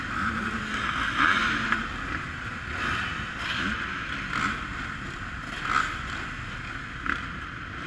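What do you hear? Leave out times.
Several motocross bikes running at the starting gate, with the throttle blipped now and then.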